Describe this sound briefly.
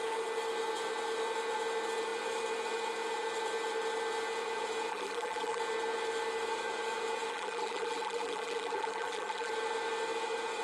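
Orville Redenbacher's hot air popcorn popper running, its fan motor blowing steadily with a constant whine and no popping.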